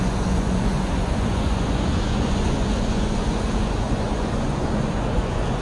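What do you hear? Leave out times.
Steady city road traffic.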